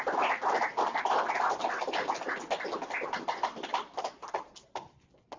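Audience applauding, thinning out about three and a half seconds in, with a few last separate claps before it stops.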